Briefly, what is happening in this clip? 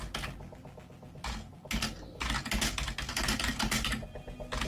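Laptop keyboard being typed on.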